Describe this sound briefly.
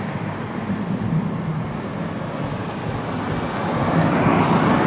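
Road traffic: a steady low hum with a car passing by on the street.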